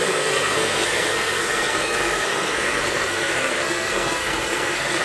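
Handheld hair dryer blowing steadily, an even rush of air with a faint steady whine.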